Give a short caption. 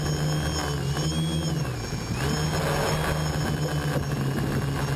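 Tricopter's electric motors and propellers buzzing in flight with a high whine above the hum, close on the craft's own camera.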